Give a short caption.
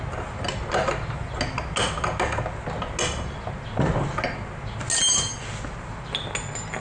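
Irregular metallic clinks and taps of a hand tool working on a motorcycle carburettor and intake fittings.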